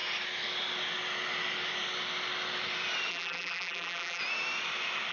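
Dust extractor running with a steady rushing hiss while the drill works through the drilling jig's bushing, with a faint wavering whine about halfway through.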